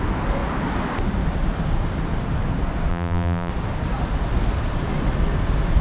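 Steady outdoor street ambience: a low rumble of background noise with no distinct event standing out.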